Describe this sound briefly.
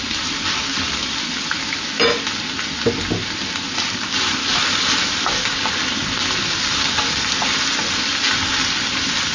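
Sliced onions frying in hot olive oil in a stainless steel pan, a steady sizzle as they are stirred with a wooden spatula.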